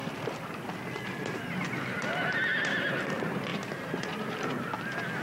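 A herd of horses milling about, hooves clopping in scattered clicks. One horse whinnies loudly about two seconds in, and another whinnies more faintly near the end.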